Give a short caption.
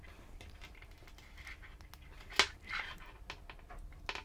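Handling noise from a microphone blimp being assembled: scattered sharp plastic clicks, about six spread out and irregular, with light scraping and rubbing between them as the shotgun microphone is seated in the shock mount. A faint steady hum runs underneath.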